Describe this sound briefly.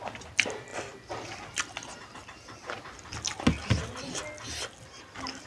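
Close-up eating sounds: mouth chewing and lip-smacking, with wet squelches of fingers mixing rice into curry.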